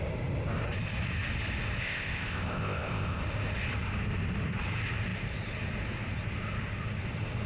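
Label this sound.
wind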